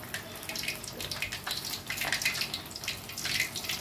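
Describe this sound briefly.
Breaded chicken wings deep-frying in a wok of hot oil.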